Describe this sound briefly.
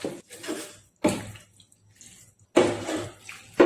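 Wooden spatula stirring and tossing pasta in a nonstick pan, with irregular scrapes and knocks against the pan.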